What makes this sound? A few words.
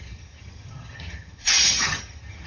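longsword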